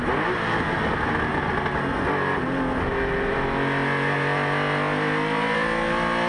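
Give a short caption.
Porsche 911 RSR's flat-six engine heard from the cockpit at racing speed, revving up through the gears with sharp drops in pitch at each upshift, and falling revs on downshifts into corners.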